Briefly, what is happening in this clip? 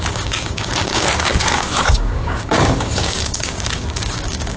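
Foil wrappers of trading card packs crinkling and rustling as they are lifted from their cardboard box and handled.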